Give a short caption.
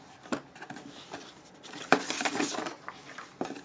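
Cardboard box and clear plastic packaging tray being handled: scattered light taps and clicks.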